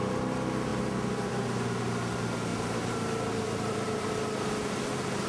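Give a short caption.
Tow boat's engine running steadily under load at towing speed, a constant drone, mixed with the rush of water and air.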